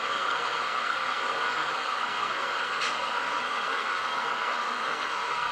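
HO scale model freight train rolling past close by on layout track: a steady whirring rumble of the wheels and running gear.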